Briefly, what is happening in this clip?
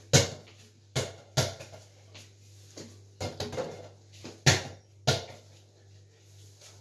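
Small rubber basketball repeatedly shot at a wall-mounted mini hoop.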